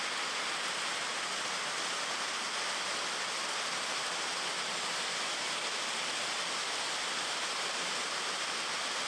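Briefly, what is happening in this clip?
Heavy rain pouring steadily onto trees, leaves and a flooded red-dirt road, a dense even hiss.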